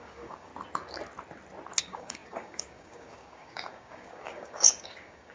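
Close-up mouth sounds of a person eating chicken biryani by hand: chewing the rice with scattered wet smacks and clicks. A sharp click about four and a half seconds in is the loudest.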